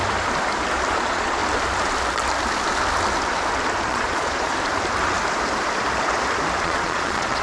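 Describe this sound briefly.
Steady rush of shallow river water flowing past, with a few brief sharp clicks.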